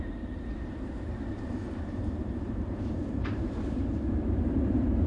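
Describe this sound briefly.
Jet airliner's engines rumbling during its landing rollout.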